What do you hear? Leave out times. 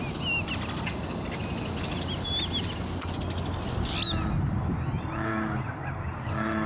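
Wading birds calling at a mixed nesting colony of egrets, herons and ibises: scattered short chirps and squawks over a steady low rumble.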